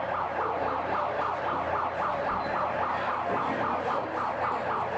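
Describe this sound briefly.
An emergency-vehicle siren sounding steadily and loudly in a fast, rapidly repeating yelp.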